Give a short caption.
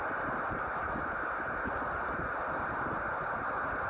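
Strong gusty wind buffeting the microphone.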